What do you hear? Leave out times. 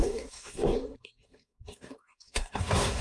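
Durian leaves and twigs rustling and crackling as the branches are handled, in several short bursts, with a couple of sharp clicks among them.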